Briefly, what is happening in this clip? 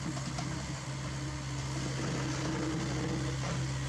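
Cat 307E2 mini excavator's diesel engine running steadily with a low drone, with a few scattered knocks.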